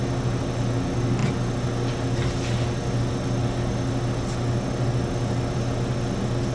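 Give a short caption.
Steady low hum of laboratory equipment, with a few faint taps and rustles as a glass plate is wiped clean with a tissue.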